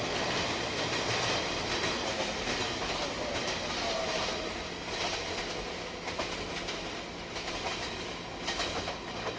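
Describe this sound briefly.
A JNR 489 series electric multiple unit runs past close by. Its motors whine in tones that rise slowly in pitch as it gathers speed.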